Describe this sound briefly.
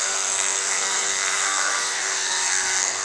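Battery-powered oscillating electric toothbrush buzzing steadily as its head swings a plastic paddle in the water.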